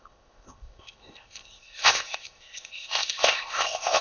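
Newspaper wrapping crinkling and rustling as it is pulled open by hand. A few faint ticks come first, then a sharp crackle about two seconds in, then steady rustling near the end.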